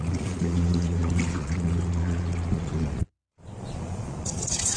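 Dry ice bubbling in a glass jug of homemade root beer as it sublimates and carbonates the drink. After a brief cut to silence a little past three seconds, root beer is poured from the jug into a plastic cup, the splashing pour getting loud near the end.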